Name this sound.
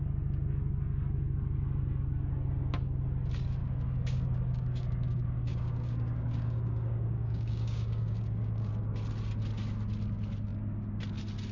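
engine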